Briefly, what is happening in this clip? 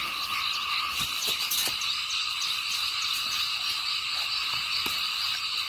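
A steady outdoor chorus of many small animals calling, with fast pulsing at several high pitches.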